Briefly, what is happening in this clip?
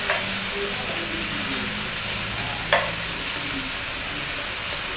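A metal spoon knocks and scrapes against a clay tagine as pieces of meat are turned in oil, a few separate clicks over a faint, steady sizzle.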